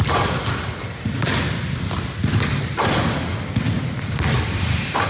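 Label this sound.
basketball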